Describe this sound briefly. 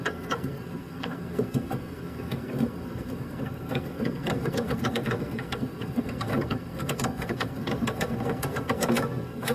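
Wrench taking out the two bolts of a stock cowl vent handle: rapid, irregular metallic clicks and clinks of tool on bolts and parts.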